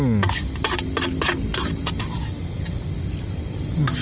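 A spoon clinking and scraping on a metal camping plate while eating: a quick run of sharp clinks about half a second to two seconds in. A brief falling vocal sound from the eater comes at the start.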